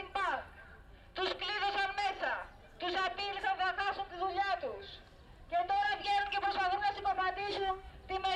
Athens. Call for protest - Platia Syntagmatos. 06.05.2010